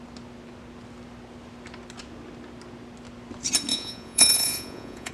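A steel rule and an Allen key handled against a hardened steel vise and the bench: two short clusters of sharp metallic clinks that ring, about three and a half and four and a half seconds in, after a few light ticks, over a steady low hum.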